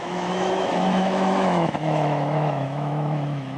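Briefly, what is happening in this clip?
Rally car engines at full throttle on a gravel special stage, passing at speed. The engine pitch climbs and drops with gear changes.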